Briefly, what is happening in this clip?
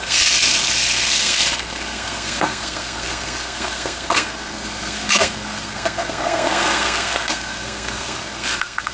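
Black-tailed deer eating apples from plastic saucers on the ground: scattered sharp knocks and clacks, with two short stretches of rustling, over a steady background hum.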